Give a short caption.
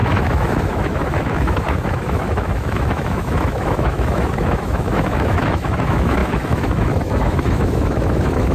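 Open speedboat running fast: a steady mix of engine and rushing water, with heavy wind buffeting the microphone.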